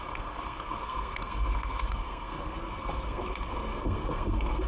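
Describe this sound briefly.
Wild boar rooting and shuffling through dry leaf litter.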